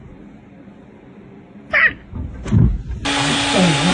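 A kitten gives one short, high meow that falls sharply in pitch, followed a moment later by a lower, louder falling sound. Near the end a steady hum starts.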